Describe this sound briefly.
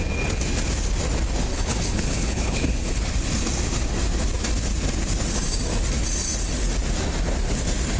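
Freight cars of a passing train rolling by close at hand: a steady, loud rumble of steel wheels on the rails, with high-pitched wheel squeal breaking in a few times.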